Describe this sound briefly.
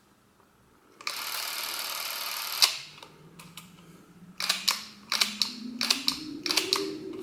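Revue Cockpit S6L Super 8 cine camera being tried out.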